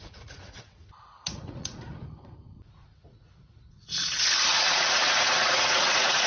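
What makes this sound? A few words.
frying food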